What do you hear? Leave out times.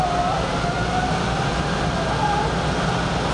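Hanshin 5500-series electric train running on the track: a steady, even rumble.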